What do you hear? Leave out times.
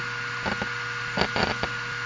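Toshiba X300 Performance HDWR460 6TB 7200 rpm hard drive spinning up.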